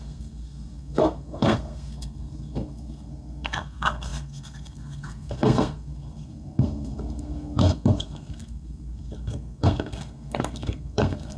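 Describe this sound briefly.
Slime being squeezed, pressed and folded by hand in a plastic tub, giving irregular sharp clicks and pops as trapped air bursts out.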